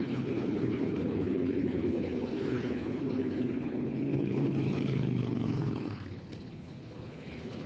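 Several motorcycles riding past with their engines running, mixed with other street traffic; the engine noise drops off about five and a half seconds in.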